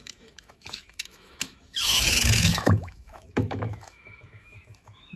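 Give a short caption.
Water being stirred and splashed.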